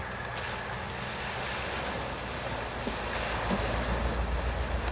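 Rushing, splashing water with a low vehicle engine rumble that grows louder past the middle, and wind buffeting the microphone.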